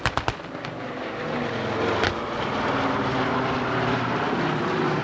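Boeing B-29 Superfortress flying overhead, its four Wright R-3350 radial piston engines giving a steady droning run. A quick run of sharp clicks comes in the first half second, and one more click about two seconds in.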